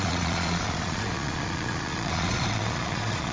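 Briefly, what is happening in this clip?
Tractor diesel engine running hard under load as a loaded trolley is hauled through soft mud.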